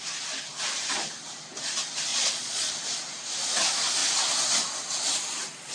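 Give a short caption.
Plastic packaging wrap rustling and crinkling as it is pulled off and handled.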